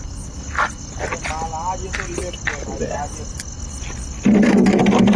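Crickets chirping in a steady high trill. About four and a half seconds in, a louder steady low-pitched sound starts and covers them.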